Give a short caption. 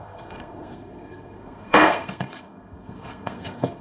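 Kitchen utensils knocking on a wooden tabletop while dough is handled.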